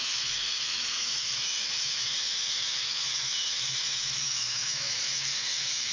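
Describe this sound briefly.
Angle grinder running with its disc held against plasma-cut sheet steel, grinding down the cut piece in one steady, unbroken run.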